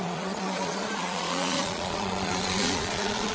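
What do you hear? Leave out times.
Drift car engine revving up and down with the throttle, heard from inside the cabin, over a steady hiss of sliding, squealing tyres.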